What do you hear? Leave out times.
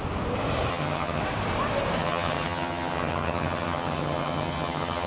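Street traffic noise, with vehicles running close by and indistinct voices.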